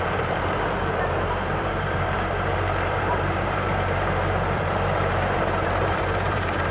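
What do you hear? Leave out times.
Bell 412 helicopter running on the ground, its twin turboshaft engines and four-blade rotor giving a steady drone.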